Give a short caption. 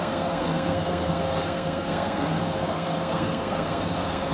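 Water running steadily, with a constant motor hum under it.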